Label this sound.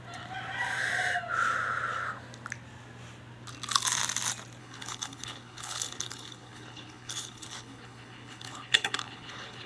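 eating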